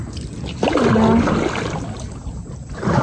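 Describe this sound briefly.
Kayak paddle dipping and splashing in the water.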